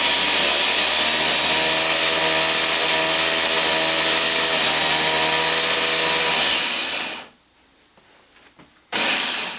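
Small electric food chopper running with a steady motor whine as it chops cucumber pieces, then winding down about six and a half seconds in. A second short pulse comes near the end.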